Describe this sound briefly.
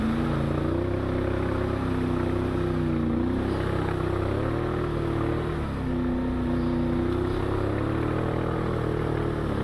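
ATV engine running under changing throttle on a muddy trail.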